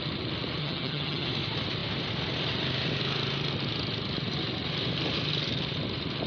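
Small motorcycle engine running steadily while riding, with wind and road noise rushing over the microphone.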